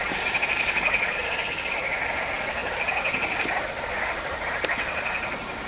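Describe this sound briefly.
Frogs croaking in a chorus.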